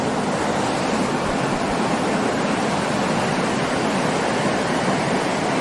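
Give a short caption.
Steady roar of breaking ocean surf, an even rushing noise that neither swells nor fades.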